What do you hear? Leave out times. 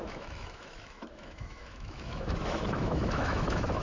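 Mountain bike riding fast down a rough trail: a loud rumble of tyres and bike rattle over the ground, with wind buffeting the camera microphone and many small knocks.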